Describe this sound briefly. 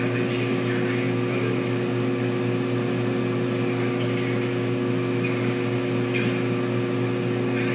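A steady electrical hum made of several fixed tones, unchanging throughout, with a few faint scattered ticks.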